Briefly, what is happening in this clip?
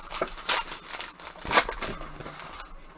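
Plastic foil card-pack wrapping crinkling and rustling as it is handled and pulled from a trading card box, with a few sharp ticks.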